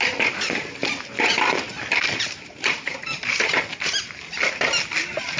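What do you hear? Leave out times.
Footsteps on a gritty concrete road.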